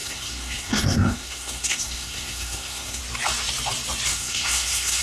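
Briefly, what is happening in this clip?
Ground pork and diced onion sizzling as they fry in a granite-coated nonstick pan, with a plastic slotted spatula scraping and stirring them in stretches.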